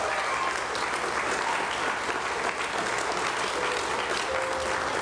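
A crowd of guests applauding steadily, many hands clapping at once.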